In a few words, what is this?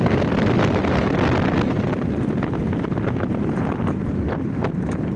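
car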